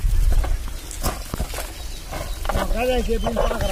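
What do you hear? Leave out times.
Outdoor field ambience.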